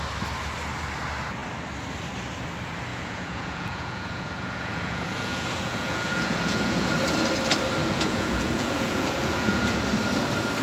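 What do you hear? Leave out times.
Dubai Tram (an Alstom Citadis light-rail car) pulling in alongside the platform.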